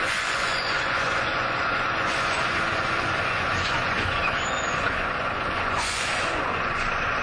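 Jelcz M121M city bus's diesel engine idling, heard from inside the bus, with a few short hisses of released compressed air from its pneumatic system.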